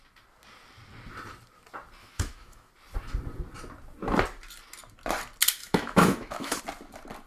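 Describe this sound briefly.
Plastic trading-card packaging crinkling and tearing open in irregular, crackly bursts.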